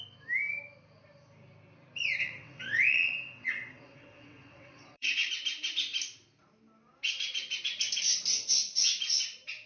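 Caged pelanduk semak babbler singing: short, clear whistled notes, some gliding up and some down, in the first few seconds. Two spells of fast, harsh chattering follow, the second longer and louder.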